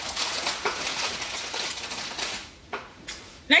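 Crinkling and rustling of plastic snack wrappers being handled, a dense crackle lasting about two and a half seconds, then a quieter moment with a single click. A woman starts speaking near the end.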